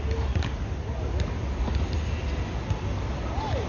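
Outdoor city background: a steady low traffic rumble with indistinct distant voices and a few faint clicks.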